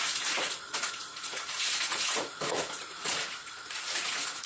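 Light clicks and knocks of dry spaghetti and its packaging being handled over a pot of boiling water, with a sharper knock about two and a half seconds in.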